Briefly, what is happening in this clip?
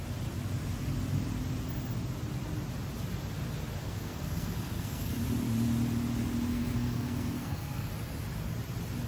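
Night-time city street traffic: motorbikes, tuk-tuks and cars running past on a wet road, with people's voices in the background.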